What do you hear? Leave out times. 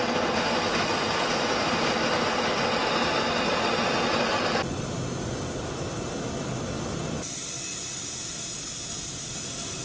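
Steady jet engine noise and rushing air of an aircraft in flight, heard on board.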